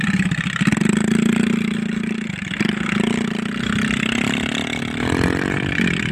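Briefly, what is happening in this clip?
A power tiller's engine running steadily while it drives a rice threshing machine.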